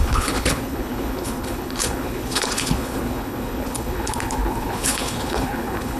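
Clear plastic comic-book bags crinkling and ticking as bagged comics are handled and shuffled: scattered faint sharp clicks and rustles over a low steady room hum.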